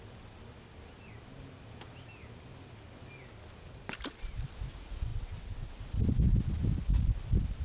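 Small birds chirping in short, repeated falling calls. A click comes about three and a half seconds in, then a loud, uneven low rumble of wind buffeting the microphone builds and is strongest in the second half.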